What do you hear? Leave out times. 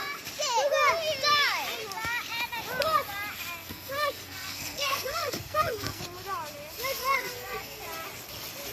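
Several young children's voices, high-pitched calls and chatter, over a steady rustle of dry leaves being trampled.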